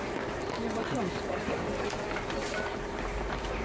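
Indistinct chatter of people talking on a street, with scattered footsteps and a faint steady hum underneath.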